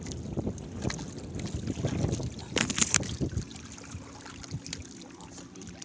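A monofilament gill net is hauled by hand over the side of a wooden outrigger boat, with water splashing and dripping off the mesh, loudest about two and a half seconds in. Wind rumbles on the microphone for the first half, then it goes quieter and a faint steady hum remains.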